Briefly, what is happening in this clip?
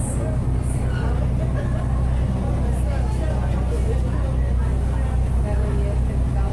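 River boat's engine running with a steady low hum, under the mixed chatter of passengers talking.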